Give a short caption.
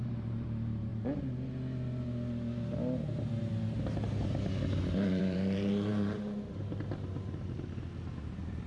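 Heavy diesel tractor-trailer engines running under load through a mountain curve.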